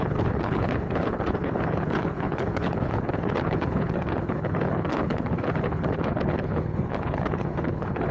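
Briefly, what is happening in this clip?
Touring motorcycle's engine running steadily at freeway cruising speed, heard from the rider's seat.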